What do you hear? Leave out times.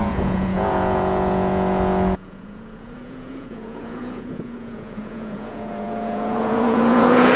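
McLaren 12C's twin-turbo V8 accelerating hard, the revs climbing and dropping at each upshift. After an abrupt cut the sound is quieter.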